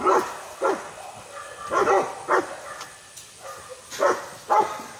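A dog barking, about six sharp barks in three rough pairs.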